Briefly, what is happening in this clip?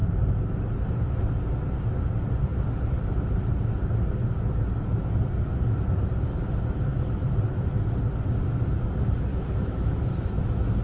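Car engine running with a steady low rumble, heard from inside the cabin.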